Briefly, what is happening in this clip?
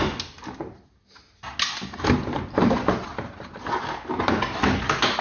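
Chevrolet Impala's plastic front splash pan being pulled loose and worked down by hand.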